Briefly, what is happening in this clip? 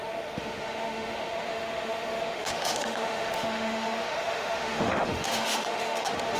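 Inline skate wheels rolling on a concrete parking-garage floor.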